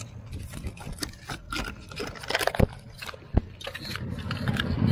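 Motorcycle engine running as a cruiser motorcycle comes up alongside and passes close by, growing louder to its peak near the end, over the rumble of the bicycle riding on the street. Two sharp knocks sound in the middle.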